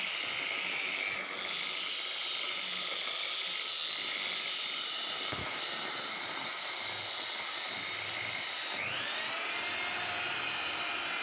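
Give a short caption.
Electric rotary car polisher with a foam buffing pad running steadily, its motor whining high, as it buffs wax coating onto the paint.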